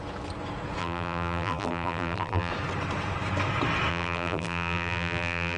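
Needle-nose pliers clicking and scraping on a spring hose clamp as it is squeezed and slid back along a power steering return hose: a few sharp metal clicks, the strongest about four seconds in. A steady low hum rises in the background in the last two seconds.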